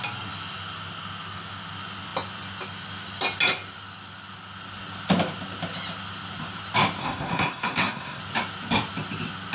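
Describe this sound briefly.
Wooden spoon and stainless steel bowl clinking as coconut strips are scraped into a pot of water.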